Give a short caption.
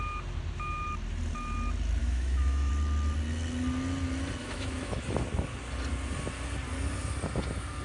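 Diesel earthmoving machines, a wheel loader and a mini excavator, running with a steady low rumble.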